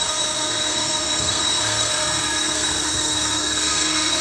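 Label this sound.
RC helicopter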